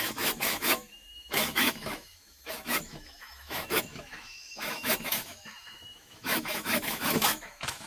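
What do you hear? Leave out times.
Hand saw cutting through a freshly felled green wooden pole, in bursts of quick back-and-forth strokes with short pauses between them.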